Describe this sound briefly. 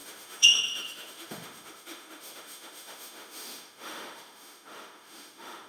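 Shoes shuffling and scuffing on a hard gym floor.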